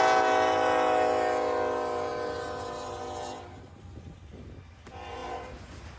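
Norfolk Southern freight locomotive's air horn sounding a long chord that fades away over about three and a half seconds, with a shorter, fainter blast about five seconds in. Beneath it runs the low rumble of passing autorack cars.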